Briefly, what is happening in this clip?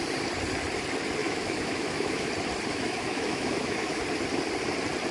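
A rocky mountain stream running over rocks: a steady rush of water.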